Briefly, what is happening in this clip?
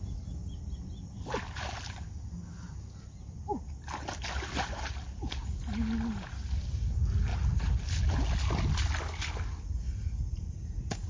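Shallow muddy stream water sloshing and splashing as a person wades and gropes with her hands in it, with many short splashes and clicks over a steady low rumble.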